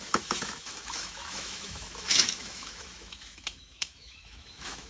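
Sweeping and cleaning work on a tiled stupa: scattered sharp knocks and clicks as things are handled, and a brief scratchy swish of a twig broom about two seconds in.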